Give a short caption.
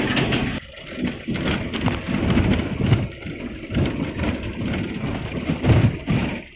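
A car jolting over a broken, potholed road, heard inside the car.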